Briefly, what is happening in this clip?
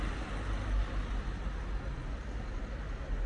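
Motor traffic on a city street: a steady low rumble that swells and fades as vehicles pass.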